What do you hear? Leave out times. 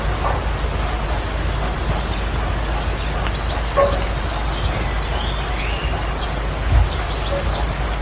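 Steady hiss of rain and running water from a forest stream.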